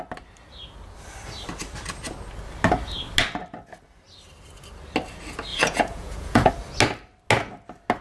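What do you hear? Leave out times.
Hammer blows on a wooden block held against a Peugeot BE4 gearbox casing, an attempt to knock the differential loose from the bellhousing. Sharp wooden knocks come in short groups of two or three with pauses between, and the parts do not come apart.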